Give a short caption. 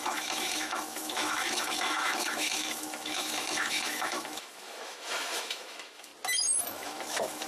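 Metal lathe turning a steel spindle while a blade scrapes paint off its shoulder, an irregular scraping over the machine's steady hum.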